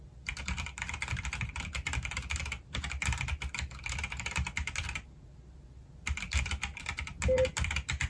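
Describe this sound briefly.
Keychron Q3 Pro mechanical keyboard with brown (tactile) switches being typed on fast.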